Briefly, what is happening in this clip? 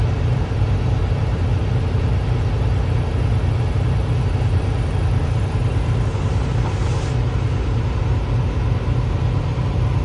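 An engine idling with a deep, steady rumble that does not change.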